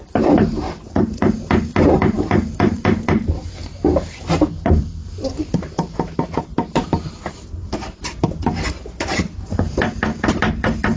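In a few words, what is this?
hand tool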